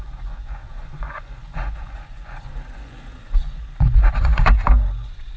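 Scuffing, scraping and knocks from a KTM dirt bike lying on its side as the rider handles it and scrambles beside it, over low rumble from the helmet camera. A louder cluster of knocks with one sharp clack comes about three and a half seconds in.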